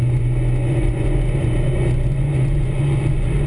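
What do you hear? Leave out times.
Onboard sound of a Nissan S12 with an FJ20E 2.0-litre four-cylinder engine running hard on track.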